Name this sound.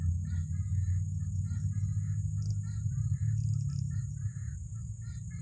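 bird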